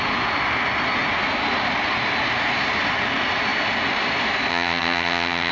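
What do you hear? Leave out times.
Boeing 747-400's four General Electric CF6-80C2 turbofans running at taxi power as the jumbo jet rolls close by: a steady loud jet rumble with a high fan whistle.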